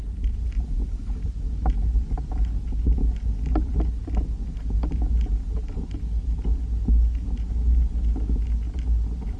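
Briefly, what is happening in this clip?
Steady low rumble of water flowing past an underwater camera towed along with the lures, with scattered small clicks and knocks throughout.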